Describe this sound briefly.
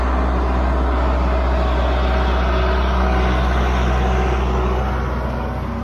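Kubota tractor's diesel engine running steadily.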